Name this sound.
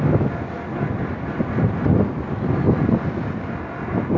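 wind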